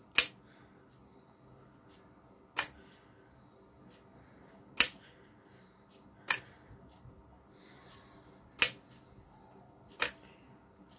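Seven sharp single clicks, one every two seconds or so, as keys are pressed one at a time on a 4x4 membrane keypad. Near the end a louder stretch of rustling noise begins.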